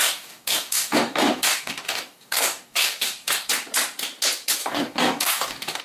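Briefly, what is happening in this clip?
A group of girls step dancing: rhythmic hand claps, slaps on the body and foot stomps on a hard floor, in quick patterns broken by short pauses.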